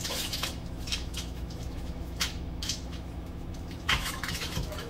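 Foil wrapper being peeled off a block of cream cheese: faint crinkling and rustling, a few short crinkles scattered through, over a low steady hum.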